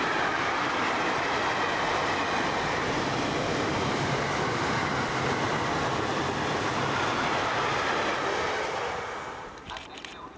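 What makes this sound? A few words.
freight train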